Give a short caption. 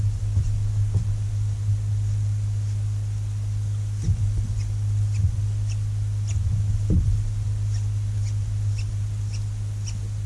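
Steady low hum of a bass boat's bow-mounted electric trolling motor.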